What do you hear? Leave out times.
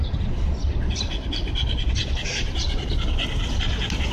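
Shiba Inu panting in quick, rhythmic breaths, in several spells, over a steady low rumble.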